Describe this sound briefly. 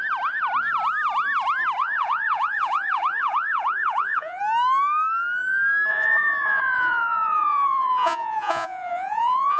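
Emergency vehicle sirens from a fire engine and an ambulance driving past.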